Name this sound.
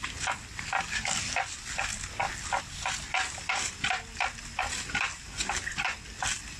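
water buffalo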